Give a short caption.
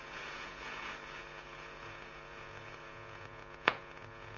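Graetz Comedia 616 valve radio tuned across the medium-wave band between stations, giving a steady hum and static hiss.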